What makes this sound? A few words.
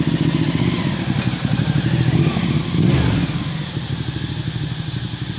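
engine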